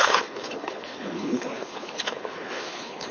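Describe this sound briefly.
A person biting into and chewing a chicken sandwich with bacon and onion straws.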